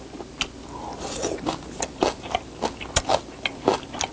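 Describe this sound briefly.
Close-up chewing of raw flounder sashimi.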